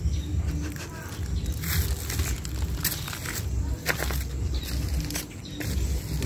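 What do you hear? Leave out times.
Stiff pineapple leaves rustling and scraping as a hand pushes in among the plant, heard as scattered short crackles over a steady low rumble.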